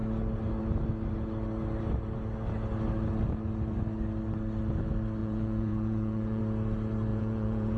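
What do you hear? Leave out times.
Kei truck's small engine running steadily at highway cruising speed, heard from inside the cab as an even hum over road and wind noise.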